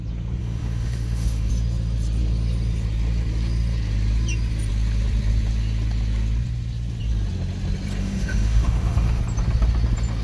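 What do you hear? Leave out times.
Diesel engine of heavy earthmoving machinery running steadily.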